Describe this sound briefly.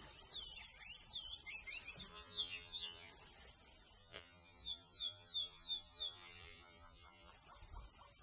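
Steady high-pitched insect chorus, with scattered bird calls over it.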